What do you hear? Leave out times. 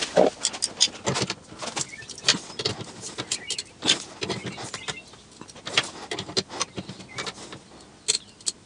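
Irregular metallic clicks and clinks of a ratchet wrench and socket being fitted and worked on a bolt, spaced out with quiet gaps and coming more closely together later on.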